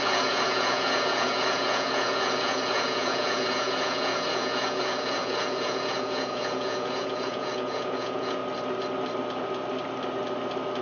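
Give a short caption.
A metal lathe running under power, its drive and gears whirring steadily, with a tool bit turning a Morse taper on the spinning metal workpiece.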